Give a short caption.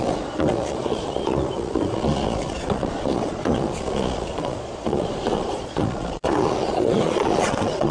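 Skateboard with a surfskate front truck rolling back and forth on a vert half-pipe: a steady wheel rumble with frequent sharp knocks and clacks.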